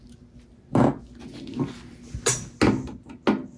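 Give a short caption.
Phillips screwdriver backing out motherboard screws in a steel desktop PC case.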